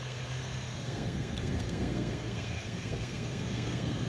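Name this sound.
car engine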